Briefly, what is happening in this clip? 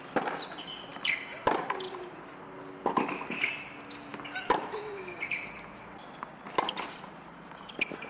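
Tennis being played on a hard court.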